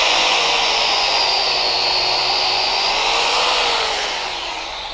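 Harbor Freight 4-inch angle grinder with a cutoff disc running and cutting through a carpet-cleaning solution hose, its motor whine wavering in pitch under load. From about four seconds in it fades as the disc spins down.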